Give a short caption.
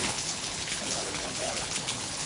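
Heavy, wind-driven hurricane rain pouring steadily and splashing on the ground.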